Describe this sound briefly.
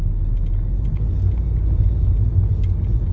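Steady low rumble of road and engine noise inside a moving car's cabin while driving at a steady speed.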